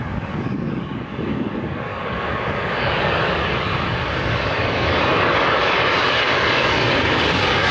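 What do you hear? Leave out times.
Boeing 737-800 jet engines on landing approach, growing louder as the airliner flies low overhead.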